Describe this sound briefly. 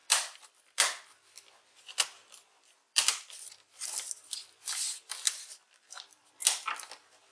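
Laptop keyboard pressed down into its top case: irregular plastic clicks from keys and edge clips, with a few louder snaps as it seats.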